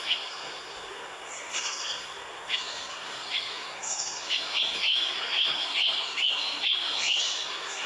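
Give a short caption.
Small birds calling and singing.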